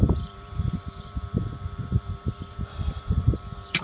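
Wind buffeting the microphone in irregular low gusts, with one sharp click near the end.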